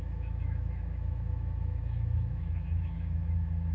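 Pinzgauer off-road truck running, heard from its open rear cargo bed: a deep, steady rumble.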